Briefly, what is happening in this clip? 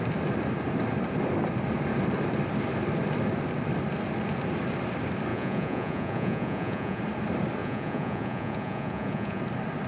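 Rain hitting a Jeep's windshield and roof, with steady road and tyre noise, heard from inside the cabin on the highway.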